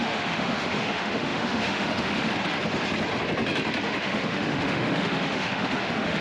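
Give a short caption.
A diesel locomotive hauling an express passenger train through a station at speed.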